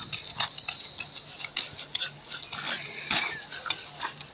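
A run of irregular sharp clicks and taps, about a dozen, the loudest a little under two seconds in, over a faint steady high hiss.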